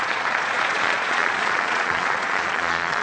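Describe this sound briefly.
Audience applauding steadily, with one person clapping close by.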